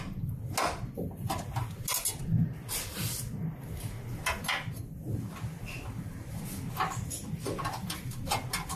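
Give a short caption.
Screwdriver working screws out of a printer's sheet-steel cover: many sharp, irregular metal clicks and taps as the blade seats in and turns the screw heads and knocks against the panel, over a low steady hum.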